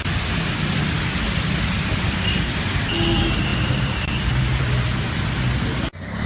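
Heavy rain pouring steadily onto a street, with cars and a bus running through the wet road. About six seconds in, the sound cuts abruptly to a duller recording of rain and traffic.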